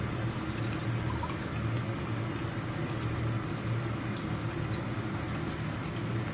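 A pot of cabbage and broth simmering: a steady bubbling hiss with scattered small crackles, over a steady low hum.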